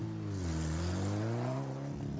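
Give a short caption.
Suzuki Samurai's four-cylinder engine revving up and easing off over and over, its pitch rising and falling several times as the little 4x4 is driven around on dirt.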